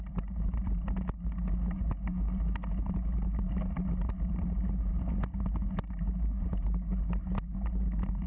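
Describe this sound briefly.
Off-road vehicle engine running steadily while crossing rough gravel, heavily overlaid by wind buffeting and rattling on a vehicle-mounted camera's microphone.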